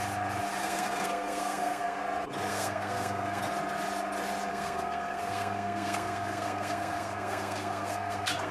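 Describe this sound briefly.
Small lathe running with a steady motor hum while a turning tool scrapes and cuts into a spinning apple, the rubbing of the blade on the fruit rising and falling as the cut moves.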